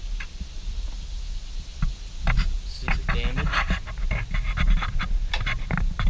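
Footsteps and irregular knocks and scuffs on wooden boards as someone walks across a treehouse deck and steps in through the doorway, with handling noise that is busiest in the second half.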